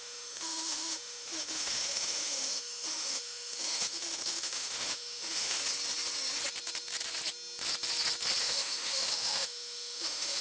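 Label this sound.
rotary tool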